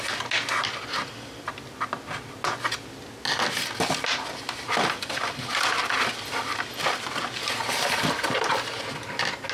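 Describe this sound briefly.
Doll packaging being handled: a stiff clear plastic tray and a taped cardboard insert crinkling, rustling and clicking in irregular bursts as the doll's jacket is taken out.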